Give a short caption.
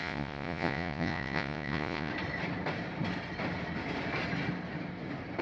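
Coach wheels of a diesel-hauled passenger train clacking over rail joints with a steady rumble as the train rolls into a station.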